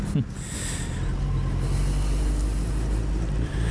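Suzuki GSX-R1000 K3's inline-four engine running steadily at low speed while filtering through slow traffic, with road and wind noise.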